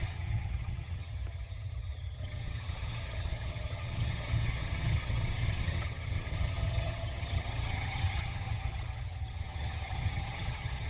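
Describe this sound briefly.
Onboard sound of a go-kart being driven on a track: a heavy low rumble of the running kart and its vibration, with a thin motor whine that rises and falls several times as the kart speeds up and slows.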